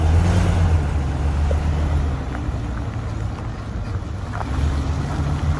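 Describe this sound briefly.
Ford F-650 medium-duty truck's engine running as the truck drives off slowly.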